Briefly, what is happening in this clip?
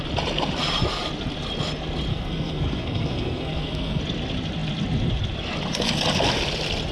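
Hooked mahi-mahi thrashing at the surface beside the boat: several short splashes of churned water.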